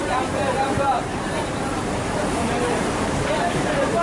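Background voices talking over a steady, noisy din, with no clear words.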